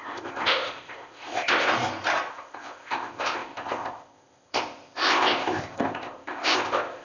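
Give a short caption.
Dishwasher drain hose being pulled through the sink cabinet, a string of rough rubbing and scraping noises with a few knocks against the wood.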